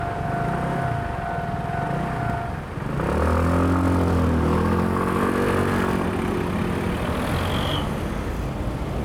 Railway level crossing, Traffic Sound, Train traveling through
Zoom H2n MS+XY
Hualien County, Taiwan, 29 August, ~10:00